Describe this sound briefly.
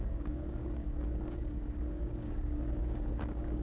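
Racing powerboat's engine running at speed, heard from inside the cockpit as a steady engine note over a heavy rumble of wind and water.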